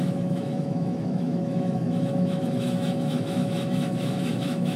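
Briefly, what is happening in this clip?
A workshop motor running steadily: a constant drone with a single mid-pitched whine held throughout.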